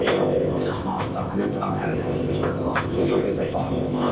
Klostergasse, Zentrum, Leipzig, Deutschland - Restaurant 'Cafè Madrid' - Innenhof | restaurant 'Cafè Madrid' - courtyard
Gäste unterhalten sich, Teller klappern, Kellner servieren Essen und Getränke |
conversations among guests, dinnerware rattle, waiter serving food and drinks